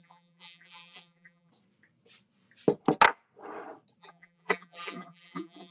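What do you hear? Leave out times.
Kitchen handling sounds.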